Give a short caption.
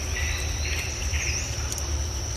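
Outdoor ambience: a steady high-pitched insect drone over a low rumble, with several short bursts of rapid chirps and a few sharp clicks.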